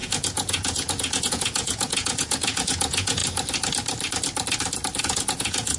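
Push-button speaker switches on an Onkyo TX-26 receiver being worked in and out over and over to spread freshly injected contact cleaner: a fast, even run of clicks.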